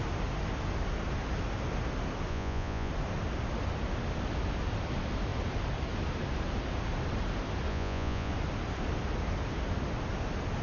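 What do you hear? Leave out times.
Steady rushing of white-water rapids and waterfalls on the Iguazú River, an even, unbroken wash of water noise with a deep rumble beneath.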